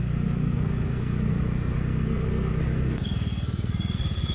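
Bajaj Dominar 250's single-cylinder engine running as the bike rides along. About three seconds in, its note changes to a slower, pulsing beat as the bike slows down. A thin, high steady tone starts in the background at the same moment.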